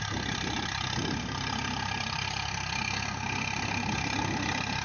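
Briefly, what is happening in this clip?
Swaraj 855 FE tractor's three-cylinder diesel engine running steadily under load as it pulls a cultivator through ploughed soil.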